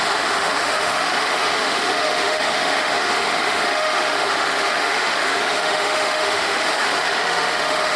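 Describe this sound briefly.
Deutz-Fahr tractor's diesel engine running steadily under load as it pulls a disc harrow through the soil.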